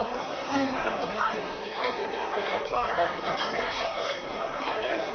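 Many children's voices calling and shouting over one another on a football pitch, with no single voice standing out.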